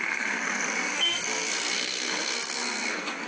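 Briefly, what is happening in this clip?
Steady outdoor street noise with engine sound from passing traffic.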